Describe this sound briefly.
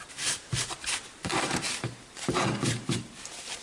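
Hands handling small engine parts.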